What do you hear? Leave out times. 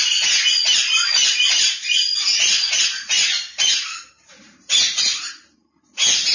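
Indian ringneck parakeets screeching, harsh high calls in rapid runs broken by short pauses.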